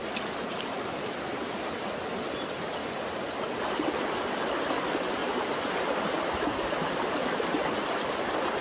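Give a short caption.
Steady rush of running stream water.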